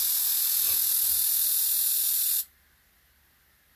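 Fuel injector on a GM 8.1 Vortec V8 being pulsed open by the scan tool: a click, then a steady hiss for about two and a half seconds that cuts off suddenly, as fuel sprays through the injector and rail pressure falls by about 30 psi. The injector is flowing evenly with the others and is in good shape.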